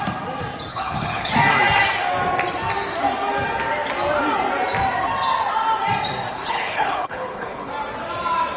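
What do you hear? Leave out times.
Basketball game in a large gym: spectators and players calling out over one another, with a basketball bouncing on the hardwood court now and then.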